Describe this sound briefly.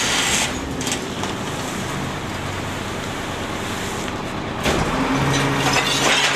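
Rear-loading garbage truck's diesel engine running at the back of the truck while trash is tipped into the hopper and crushed, with clattering, cracking and crunching. The engine's pitch changes in steps several times.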